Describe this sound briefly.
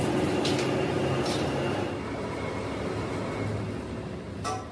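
A workshop machine hums steadily while pieces of metal clink and rattle repeatedly, mostly in the first two-thirds.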